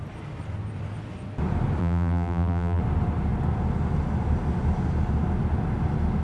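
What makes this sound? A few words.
wind chime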